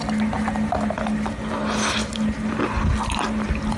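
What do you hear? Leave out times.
Chalk and clay paste crunching and crackling, a steady stream of irregular small cracks and soft squishes, over a steady low hum.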